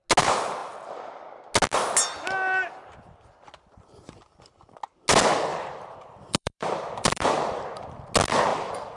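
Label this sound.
gunshots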